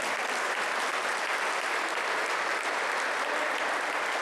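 Handball practice in an echoing sports hall: handballs knocking as they bounce on the wooden floor and are caught, with players' footfalls, heard as a dense, steady rush of noise with many sharp knocks scattered through it.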